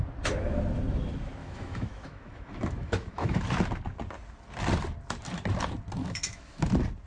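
Irregular knocks, clatters and scrapes of a ladder and plexiglass greenhouse roof panels being handled and worked loose, over a steady low rumble. A sharp knock comes about half a second in, then a dense run of knocks through the second half.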